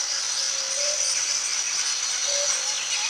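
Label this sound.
animal calls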